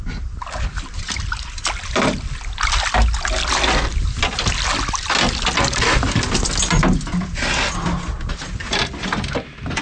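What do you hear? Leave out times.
Irregular knocks, clunks and rattles of handling inside a small open fishing boat, over a steady low rumble of water and wind.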